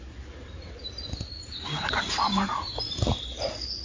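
A bird sings thin, high whistled notes in the forest. From about halfway in, a low hushed human voice comes in with a couple of soft clicks.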